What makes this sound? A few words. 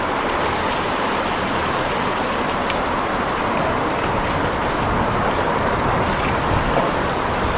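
ambient noise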